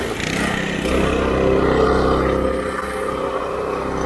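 Governed Predator 224 single-cylinder engine on a homemade scooter running at full throttle on a top-speed run, mixed with wind rush. A steady engine note comes up about half a second in and fades back under the wind near the end.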